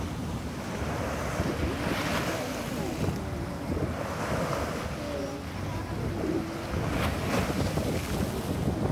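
Sea waves washing up and breaking on the shore, surging every two to three seconds over a steady wash of surf, with wind on the microphone.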